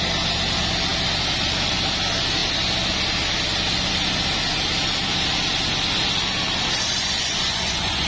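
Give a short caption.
Vertical bandsaw mill running steadily, its band blade ripping a joar log lengthwise into beams over a constant low machine hum and a steady high whine.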